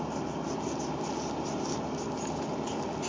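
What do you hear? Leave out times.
Hands and a ridged wooden massage stick rubbing and pressing on an oiled foot sole during reflexology. Soft, repeated, scratchy skin-rubbing strokes sit over a steady background hiss.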